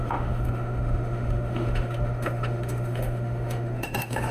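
Metal spoon and fork clinking and scraping against a plate of food while eating: a few scattered clicks, with a cluster about four seconds in, over a steady low hum.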